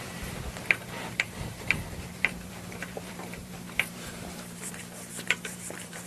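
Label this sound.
metal hardware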